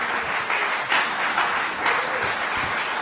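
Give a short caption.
Concert audience applauding steadily, with a faint voice or two calling out over the clapping.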